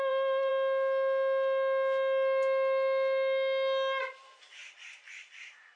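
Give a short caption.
Conch shell (shankha) blown in two long, steady blasts at one pitch.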